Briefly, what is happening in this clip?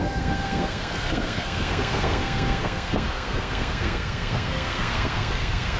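Steady roar of the Skógafoss waterfall, a deep, even rush of falling water.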